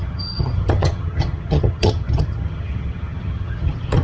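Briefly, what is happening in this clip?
Scattered small clicks and taps of a precision screwdriver working tiny screws out of a phone's plastic midframe and the screws being set down, over a steady low hum.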